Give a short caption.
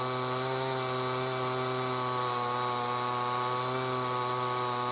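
Gasoline chainsaw mounted in an Alaskan chainsaw mill running at high revs as it rips lengthwise through a log.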